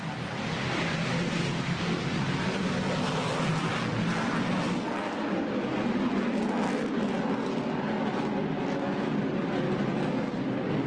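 Sukhoi Su-35 fighter's twin afterburning turbofan engines in flight, a loud, steady jet noise.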